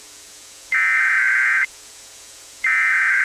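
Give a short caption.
Sage EAS ENDEC 1822 sending an Emergency Alert System Required Monthly Test.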